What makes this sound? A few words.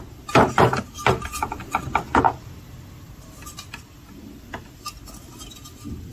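plastic toy pieces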